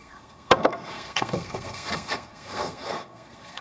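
A wooden plank knocked down onto a panel of pine boards about a second in, then slid and rubbed across the wood surface in several scraping strokes.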